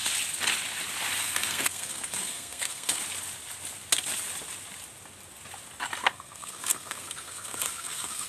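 Dry banana leaves and undergrowth rustling as they are pushed aside and handled, with sharp snaps and cracks of stalks breaking scattered through.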